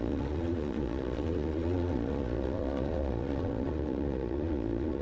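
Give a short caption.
Suzuki GSX-S1000's inline-four engine running.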